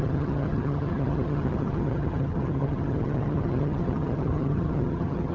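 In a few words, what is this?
car interior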